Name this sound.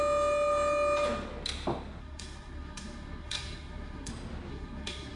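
hand tools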